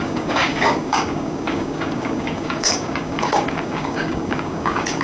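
Shetland sheepdogs playing with a ping-pong ball on tatami mats: a run of irregular light clicks and taps, with one sharp click about three seconds in.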